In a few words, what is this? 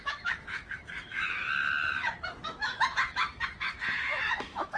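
hen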